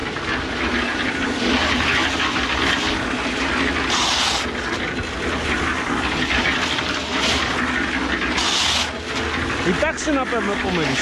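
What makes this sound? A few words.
concrete mixer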